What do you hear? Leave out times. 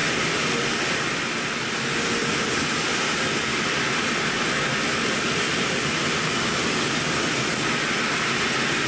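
Mikron VCE800 Pro X CNC vertical machining center milling a metal block: a steady, loud, hissing whir from the spindle and cutter, dipping slightly in loudness a few times.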